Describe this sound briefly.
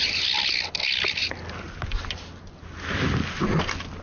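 Water splashing and sloshing in irregular bursts as a hooked Bonneville cutthroat trout fights hard at the surface.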